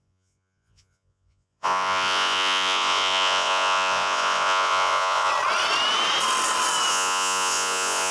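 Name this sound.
chop saw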